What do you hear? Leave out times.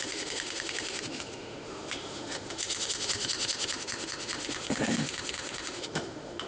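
Metal utensil clicking quickly against a ceramic bowl while stirring a thick mayonnaise sauce, in two spells of rapid strokes with a short pause between.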